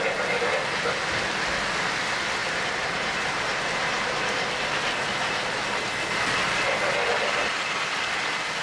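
O-gauge three-rail model trains running past on the track: a steady rolling rattle of metal wheels on the rails.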